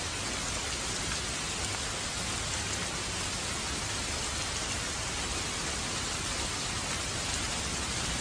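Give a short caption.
Heavy rain falling steadily on open water, a constant hiss.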